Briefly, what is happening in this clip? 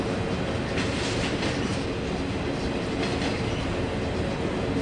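Empty intermodal flatcars of a BNSF freight train rolling past: a steady, loud noise of steel wheels on rail, with some clicking and brief higher-pitched squeals here and there.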